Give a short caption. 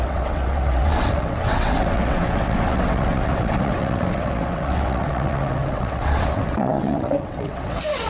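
Engine of an old lattice-boom crawler crane running steadily under load as it lifts and swings a narrowboat.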